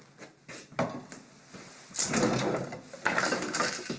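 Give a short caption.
A kitchen drawer pulled open and its contents rummaged through: a few separate knocks and clicks.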